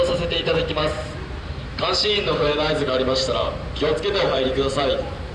at takasaki public open air swimming pool in the summer afternoon. pool atmosphere interrupted by the houtly end of pool break anouncement and whistles by the life guards
international city scapes - social ambiences and topographic field recordings
21 July